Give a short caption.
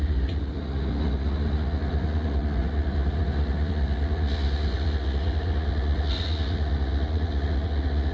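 Freight train pulling slowly past: a steady low rumble from the diesel locomotives and rolling freight cars.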